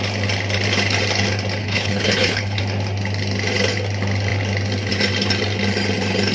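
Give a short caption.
Electric hand drill mounted in a homemade drill press, its motor running with a steady hum as the bit cuts into a metal angle piece. The sound grows gradually louder.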